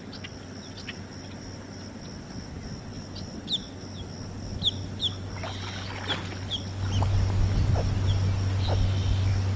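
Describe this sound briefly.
American alligator hatchlings chirping.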